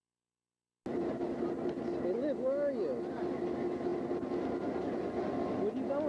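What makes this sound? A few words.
train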